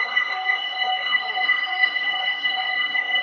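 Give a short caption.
Dutch level-crossing warning bells ringing rapidly and steadily as the barriers come down, warning of an approaching train.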